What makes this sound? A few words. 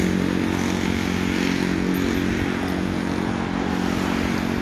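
engine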